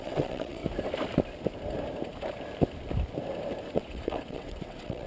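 Footsteps scuffing on a dirt trail and the rattle of mountain bikes being pushed uphill by hand: irregular steps and clicks, several a second.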